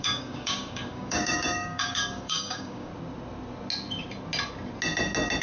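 A spoon scraping and tapping sour cream out of a glass measuring cup into a glass mixing bowl: a run of sharp clinks, each with a short ringing tone, coming thick and fast near the end.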